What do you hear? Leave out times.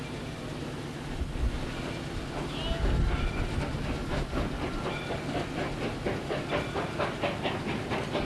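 Soo Line 1003, a 2-8-2 Mikado steam locomotive, approaching with its exhaust chuffing rapidly and growing steadily louder.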